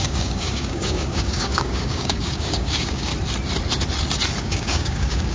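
Soft, irregular scratching and rubbing as dirt is cleaned off a small dug-up lead object, over a low rumble.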